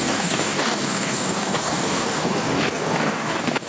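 Mil Mi-8 twin-turbine helicopter running close by: loud, even engine and rotor noise with a steady high whine, and wind buffeting the microphone.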